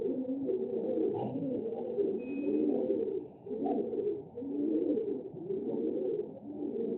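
A bird calling over and over: a low call that rises and falls, repeating in a steady pattern.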